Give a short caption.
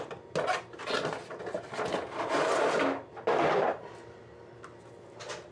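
A cardboard tray of foil-wrapped ball shells and other cardboard being handled and set down on a table: a run of rustles, scrapes and knocks.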